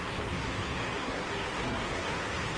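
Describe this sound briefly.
Rough sea surf breaking and churning over dark lava rocks, a steady rush of whitewater, with wind buffeting the microphone in gusts.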